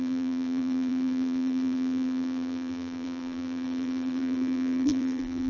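Steady sine-wave test tone of about 250 Hz from a class D amplifier, its pitch creeping slowly upward. A single short click about four and a half seconds in.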